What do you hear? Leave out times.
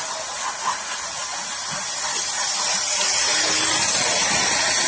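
Toy model train running on a plastic track loop.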